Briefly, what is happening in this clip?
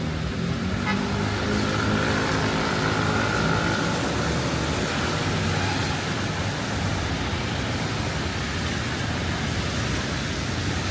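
City street traffic noise, a steady hiss of passing vehicles.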